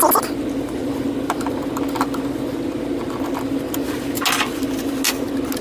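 Light clicks and clinks of a steering-column ignition lock housing and screwdriver being handled and set down, a cluster right at the start then a few single clicks, over a steady low hum.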